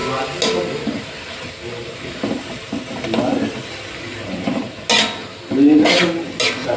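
Metal spatula stirring and scraping cassava leaves around a metal wok, with sharp clinks as it strikes the pan about half a second in and twice near the end.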